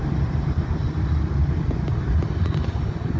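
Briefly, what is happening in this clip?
Ryanair Boeing 737 twin jet engines rumbling low and steady as the airliner taxis slowly past.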